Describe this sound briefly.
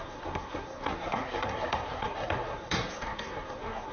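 Iron at welding heat being forge-welded.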